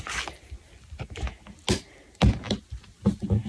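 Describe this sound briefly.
Irregular clicks, taps and knocks of fingers and nails on a hard plastic toy egg as it is handled and picked at to open it, with soft rustling between.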